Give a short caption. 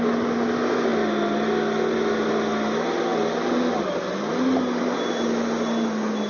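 Tata Hitachi TL340 wheel loader's diesel engine running hard as the loader works into a crushed-stone pile.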